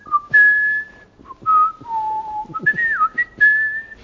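A man whistling a tune through pursed lips: a string of clear single notes, some held for about half a second, with one note sliding down about three seconds in.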